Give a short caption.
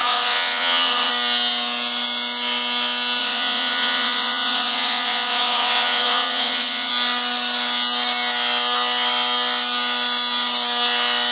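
Electric palm sander running at a steady speed, its motor giving a constant hum, with the sandpaper pad pressed against the sole of a bare foot.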